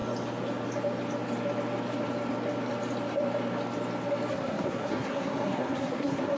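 Saltwater aquarium filtration running: a steady trickle and wash of water from the sump and return pump, with a steady hum. A few soft ticks near the middle.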